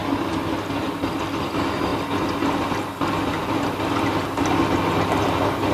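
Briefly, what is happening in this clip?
Electric blender running steadily, grinding biscuits with sugar, melted butter and milk into a crumb base.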